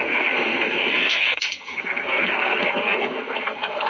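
Steady rushing of wind on the microphone of outdoor amateur footage, with one sharp crack about one and a half seconds in.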